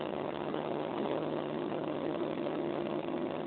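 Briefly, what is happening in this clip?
Mercedes-Benz O405N single-deck bus's rear-mounted straight-six diesel engine running as the bus drives, heard from inside the passenger saloon.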